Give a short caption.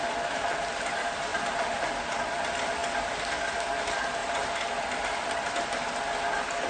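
Steady rain falling, a dense, even patter of many small drops.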